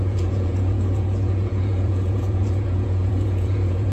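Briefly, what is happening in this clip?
Steady low hum over faint background noise, with a few faint, scattered scraping ticks from a Mora knife shaving a small wooden handle.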